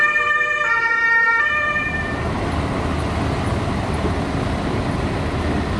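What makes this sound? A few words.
police siren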